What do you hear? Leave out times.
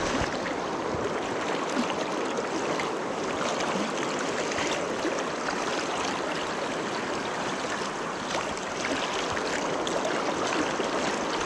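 River water rushing steadily through a fast riffle, an even rushing sound with a few faint clicks.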